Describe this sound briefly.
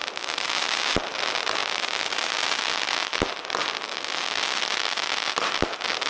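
Nico Time Rain 13-shot firework battery firing.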